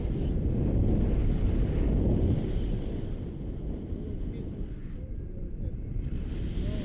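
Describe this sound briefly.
Wind buffeting the action camera's microphone in flight under a tandem paraglider.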